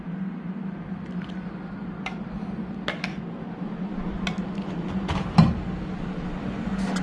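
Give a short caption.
Light clinks and taps of a ceramic bowl and spoon against each other and the pot as thick chocolate ganache is poured slowly onto crushed biscuits, about ten scattered sharp clicks.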